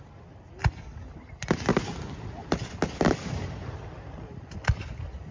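Aerial firework shells bursting overhead: about seven sharp bangs, bunched between about one and a half and three seconds in, with one more near the end.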